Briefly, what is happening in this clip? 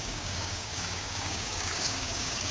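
Water spilling over the ledge of a shallow stone courtyard pool, a steady rushing, splashing hiss, with a low rumble beneath it.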